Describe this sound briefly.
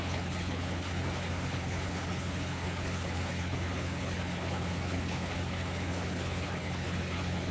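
Light single-engine propeller airplane's engine and propeller droning steadily in cruise flight, heard from inside the cabin.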